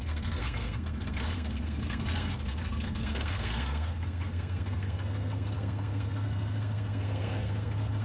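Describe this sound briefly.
Race car engine heard from inside the cockpit, running low and steady at idle as the car rolls slowly.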